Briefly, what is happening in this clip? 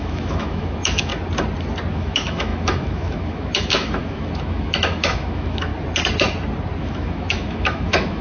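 Socket ratchet clicking in short, irregular runs as a bolt is driven into a nylon-insert lock nut, over a steady low hum.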